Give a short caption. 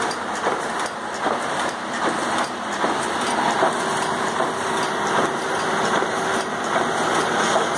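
Long incense-stick extruding machine, driven by a 3 hp three-phase motor, running with a steady mechanical noise and frequent light clicks and knocks.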